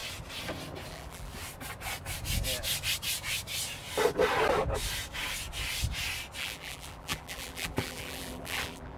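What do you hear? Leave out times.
Stiff brush scrubbing a wet, textured rubber golf cart floor coated with foaming cleaner, in quick repeated back-and-forth strokes.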